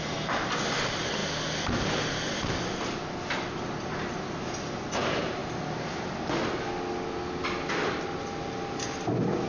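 Irregular sharp knocks and clanks of pork carcasses being handled on steel meat hooks and an overhead rail, about six in all, one ringing briefly like metal in the second half, over a steady hum of processing-room machinery.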